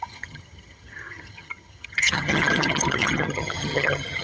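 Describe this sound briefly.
Scuba diver breathing through a regulator underwater.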